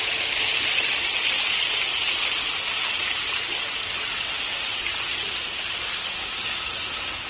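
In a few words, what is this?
water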